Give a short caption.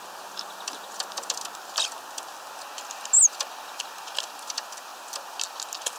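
A bird pecking at a fat ball in a wire spiral feeder: irregular sharp taps and clicks, some in quick clusters, over a steady hiss.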